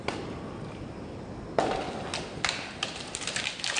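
A felled tree cracking as it goes over: a sharp crack a little under two seconds in, then a quick series of snaps of breaking wood and branches.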